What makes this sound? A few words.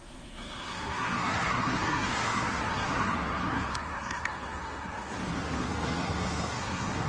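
clock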